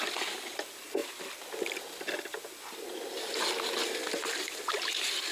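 Small splashes, drips and sloshing of shallow water with scattered sharp clicks, as a carp landing net is worked in the water to let a carp swim free.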